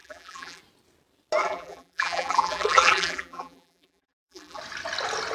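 Water poured from a glass into a metal kadhai, splashing faintly in short spells, the last one near the end.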